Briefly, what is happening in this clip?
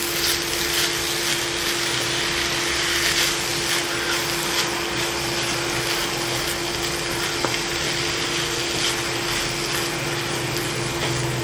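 Wooden spatula stirring and scraping drumstick leaves with onion and grated coconut in an oiled frying pan while they sauté, with light crackling from the frying. A steady hum runs underneath.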